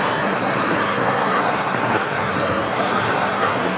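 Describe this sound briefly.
Steady, even hiss with a low hum underneath: the room's constant background noise, with no other sound standing out.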